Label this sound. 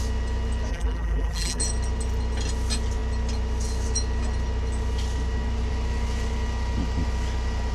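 vehicle engine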